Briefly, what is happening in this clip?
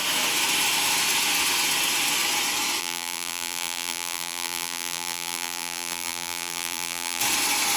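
Band sawmill running steadily, its blade ripping lengthwise through a squared teak log.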